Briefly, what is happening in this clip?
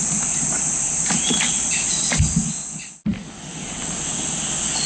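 Steady high-pitched insect drone from the riverside forest.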